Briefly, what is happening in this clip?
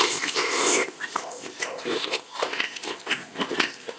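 A person chewing spicy kimchi, a quick steady run of crisp crunching bites.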